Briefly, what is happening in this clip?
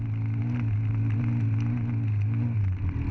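Dirt bike engine running close by.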